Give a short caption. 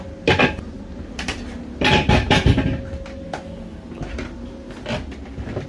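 A series of sharp clicks and knocks from the air rifle rig on the bench.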